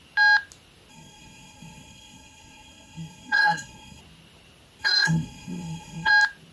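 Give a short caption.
Sendo S360 mobile phone giving short key-press beeps, nine in all at irregular intervals as its buttons are pressed. Each beep is a brief two-tone bleep, and the last one is slightly higher.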